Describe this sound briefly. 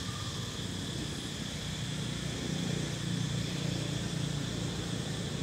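Steady outdoor background: a constant high insect hum over a low rumble, with no distinct events.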